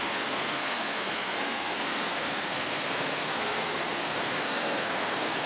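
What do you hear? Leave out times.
Rushing rainwater: a rain-swollen, muddy creek running fast and a stream of runoff pouring down from above and splashing, heard as one steady rush of water.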